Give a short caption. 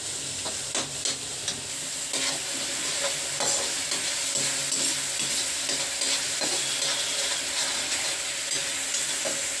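Spice masala paste sizzling in hot oil in a metal pan while a metal spatula scrapes and knocks against the pan.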